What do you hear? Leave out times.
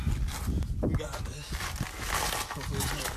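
Clothing and a backpack scraping and rustling against rock walls while squeezing through a narrow crevice, with heavy handling rumble on a phone microphone and some muttered talk.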